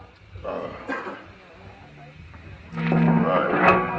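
Shouting and yelling voices in a small club, with a louder burst about three seconds in that carries a held low note from the stage's instruments.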